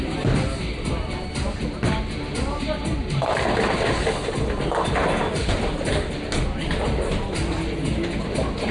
sa, 14.06.2008, 17:50, bowlingcenter am alex, schlagermusik, kugeln und kegel